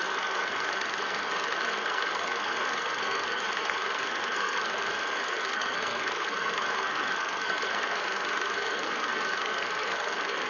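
Movie film projector running: a steady mechanical whirr with a constant high whine.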